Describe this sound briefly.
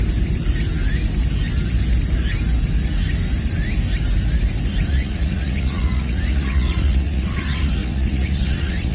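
Outdoor insect chorus.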